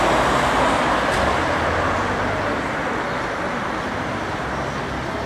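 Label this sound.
background noise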